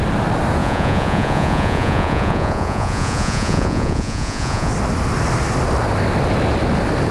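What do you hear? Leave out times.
Freefall wind rushing over a skydiver's camera microphone: loud, steady wind noise.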